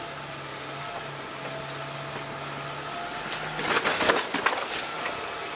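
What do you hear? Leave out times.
DaDee Scorpion full-eject automated side-loader garbage truck dumping a cart into its hopper.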